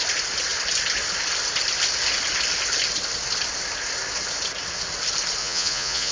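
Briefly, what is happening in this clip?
Heavy rain pouring down in a storm.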